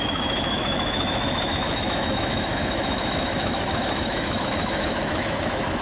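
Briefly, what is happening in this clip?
British Rail Class 20 diesel locomotive pulling away under power, its English Electric eight-cylinder engine running hard with a steady low rumble. A turbocharger whistle rises slowly in pitch as the locomotive gathers speed and passes close by.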